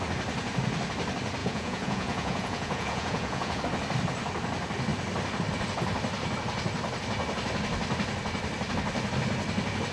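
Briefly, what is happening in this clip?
Passenger train coach running at high speed, heard from its open doorway: a steady loud rush of wheels on the rails and wind.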